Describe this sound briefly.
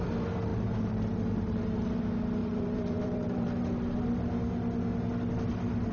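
Scania OmniCity single-deck bus under way, heard from inside the cabin: a steady diesel engine drone with road noise and a whine that drifts slightly in pitch.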